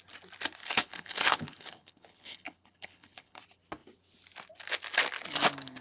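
Foil trading-card pack wrappers and plastic card sleeves crinkling and rustling in gloved hands, loudest about half a second in and again around four and a half seconds in.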